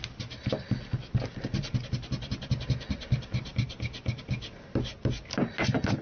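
Washi tape and card stock handled and rubbed down by fingers: a fast run of small scratchy clicks, then a few louder crinkly snaps about four and a half seconds in.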